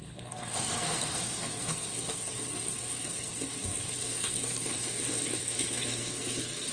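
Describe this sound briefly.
Consul 16 kg top-loading washing machine.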